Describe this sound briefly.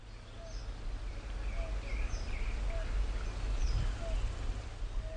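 Birds calling in the countryside.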